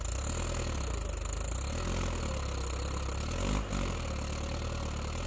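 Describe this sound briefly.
Mahindra 575 DI tractor's diesel engine running hard under load while towing a stuck tractor.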